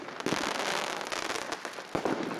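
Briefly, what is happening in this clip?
Consumer fireworks going off overhead: aerial bursts of glittering stars that crackle as a dense stream of rapid small pops.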